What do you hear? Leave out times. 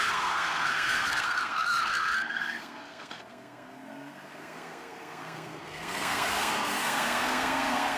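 BMW E36 3 Series sedan drifting.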